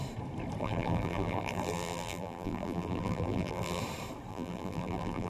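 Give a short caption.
A scuba diver breathing through a regulator underwater, heard through a GoPro's waterproof housing.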